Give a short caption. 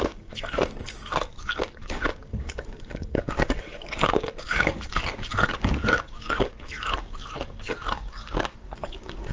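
Person biting and chewing a frozen slab of packed crushed ice.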